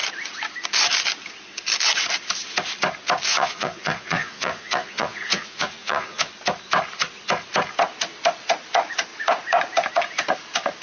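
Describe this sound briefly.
Cleaver chopping leafy greens on a wooden board.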